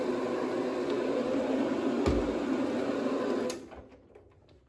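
Counter-rotating brush (CRB) carpet machine running, its brushes agitating carpet during encapsulation cleaning. There is a low thud a little past two seconds, and the machine noise stops about three-quarters of the way through, leaving faint clicks.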